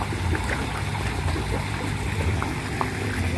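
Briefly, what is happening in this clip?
Water steadily trickling and splashing into a small recirculating (RAS) fish pond, with a faint low hum underneath and scattered small splashes.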